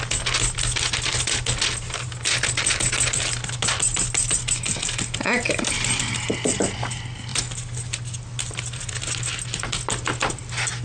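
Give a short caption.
Tabletop crafting handling: scattered small clicks, taps and paper rustles as a rubber stamp is pressed onto and lifted off kraft paper, with metal bangles and rings clinking against each other and the table. A steady low hum runs underneath.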